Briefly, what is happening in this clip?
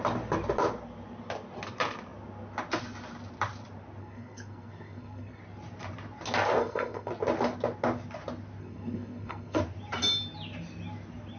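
Kitchen utensils clattering in bursts of clinks and knocks: a ladle knocking and scraping in a pot of kadhi, with a plastic box and a plate being handled.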